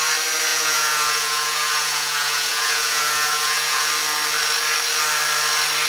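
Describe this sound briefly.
Angle grinder fitted with a sanding disc, sanding a flat wooden board.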